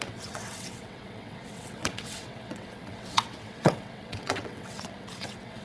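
Books being handled and laid on a wooden floor: a few light, separate taps and paper rustles as paperback picture books are moved and set down, over a faint steady hum.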